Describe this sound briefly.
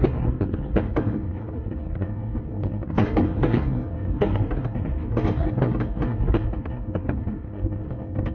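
Fireworks display.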